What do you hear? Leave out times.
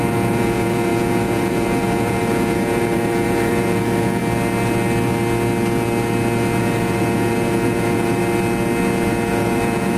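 Fokker 70's rear-mounted Rolls-Royce Tay turbofans running at climb power, heard inside the cabin just behind the wing: a steady drone with several steady whining tones.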